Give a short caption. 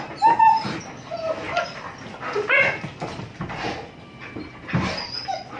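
German Shepherd puppies play-fighting, giving short yips, whines and small barks.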